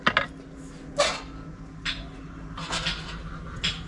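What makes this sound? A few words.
knocks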